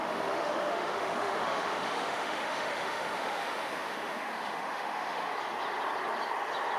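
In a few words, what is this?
jet airliner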